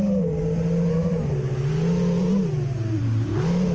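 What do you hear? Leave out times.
Brushless motors and propellers of an FPV quadcopter, the Alien Butter Kwad, whining as it flies, heard from its onboard camera.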